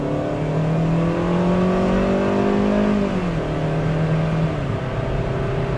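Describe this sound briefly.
2013 Kia Soul's 2.0-litre four-cylinder engine heard from inside the cabin in a hard acceleration pass.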